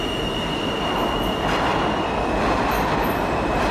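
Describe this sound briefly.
New York City subway Alstom R160 train running through the station: steady rail noise with a high whine that steps up or down in pitch a few times.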